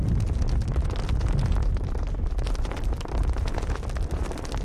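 Wind buffeting the microphone: a loud, uneven low rumble with scattered crackles.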